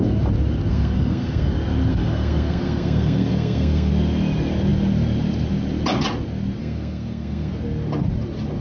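A steady low rumble, with a sharp knock on the corrugated metal roof about six seconds in and a lighter knock near the end.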